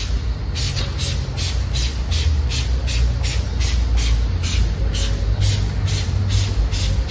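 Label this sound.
spray bottle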